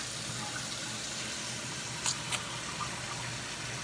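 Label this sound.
water tap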